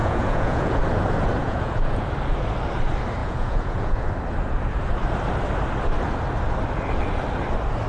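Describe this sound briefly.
Wind rumbling and buffeting on the microphone over the wash of small waves breaking on a sandy shore.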